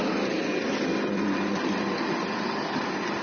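Low, steady outdoor background noise with a faint, continuous high-pitched whine running through it.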